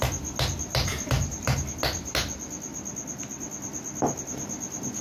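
Knife chopping into a whole elephant foot yam: about seven sharp chops at roughly three a second, then a pause and one more chop about four seconds in.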